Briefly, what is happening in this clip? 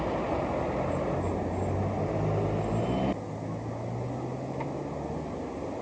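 Car engine running amid street traffic noise.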